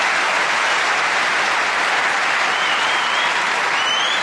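Snooker audience applauding steadily, with a high, wavering whistle rising over the applause in the last second or two.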